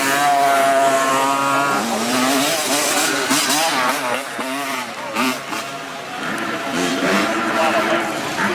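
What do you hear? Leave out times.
Small dirt bike engine revving hard.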